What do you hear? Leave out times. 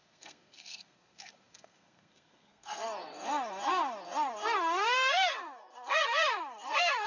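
A few short scraping sounds.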